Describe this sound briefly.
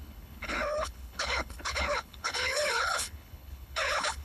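French bulldog puppy whining and yowling in a long string of short, wavering high-pitched cries, with brief pauses between them, over the low rumble of a car cabin.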